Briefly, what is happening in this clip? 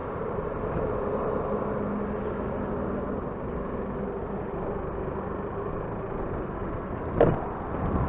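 Yamaha X-Max 250 scooter's single-cylinder four-stroke engine running as it pulls away and rides slowly, picked up with road and wind noise by a windscreen-mounted camera.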